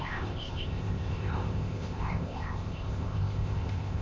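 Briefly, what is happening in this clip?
Epson L805 inkjet printer printing, its print-head carriage and paper-feed motors running in a steady low mechanical drone, with faint voices in the background.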